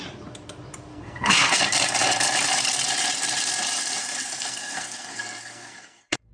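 Vorwerk Thermomix running its blade at top speed (setting 10) for about five seconds, a loud, steady whirring grind that cuts off abruptly near the end. A few clicks come before it starts.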